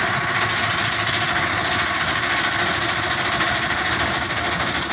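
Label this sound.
steam locomotive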